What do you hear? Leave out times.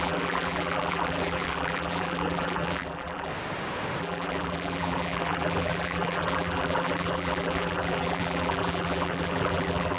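Steady wash of small surf from a typhoon swell breaking on a sandy beach. The noise swells and eases, with two abrupt dips.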